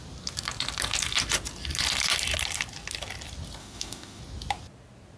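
Slime being squeezed and pressed by hand, giving a dense run of crackling clicks and pops that is thickest about one and a half seconds in, then thins to a few single pops before stopping near the end.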